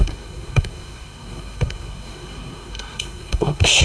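Typing on a smartphone's touchscreen keyboard: three separate soft clicks in the first two seconds, one per key tap. A brief, louder sound comes near the end.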